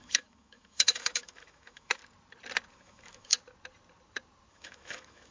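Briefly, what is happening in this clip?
Shock-corded aluminium poles of a Helinox Sunset camp chair frame snapping together into their sockets and hubs: a string of sharp clicks and light metallic clacks, irregularly spaced, one at a time.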